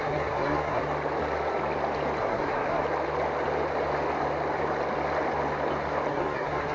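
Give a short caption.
Steady rushing of a shallow, fast-flowing river running over rocky riffles, with a low steady hum beneath it.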